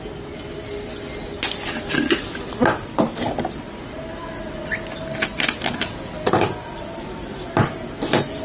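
Hard plastic parts of a baby feeding bottle and a stacking milk-powder container being twisted open and handled: scattered clicks and knocks, a few louder ones about two and a half and seven and a half seconds in as pieces knock against each other and the tabletop.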